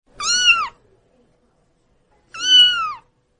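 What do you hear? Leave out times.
A very young kitten meowing loudly and repeatedly, six high-pitched cries.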